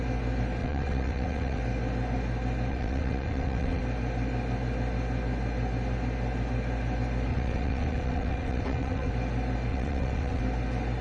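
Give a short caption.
Steady machine hum: a low drone with several steady tones over an even hiss, unchanging in level.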